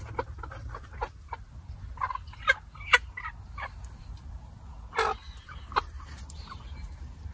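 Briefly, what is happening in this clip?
Backyard chickens clucking softly in short, scattered calls.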